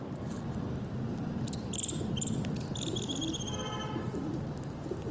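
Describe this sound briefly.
Outdoor ambience of small birds chirping in scattered short calls.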